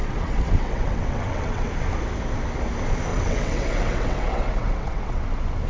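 Steady low rumble of wind on the microphone, over a faint hiss of light freezing rain hitting the umbrella overhead.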